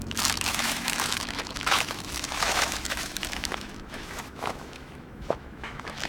Nablus dump, walking through plastic material
project trans4m orchestra
אזור יהודה והשומרון, 1 August 2010